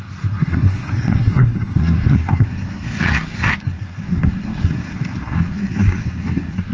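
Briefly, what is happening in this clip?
Wind buffeting the microphone over the rush and splash of water along the hull of a Nacra 6.0 catamaran sailing at speed.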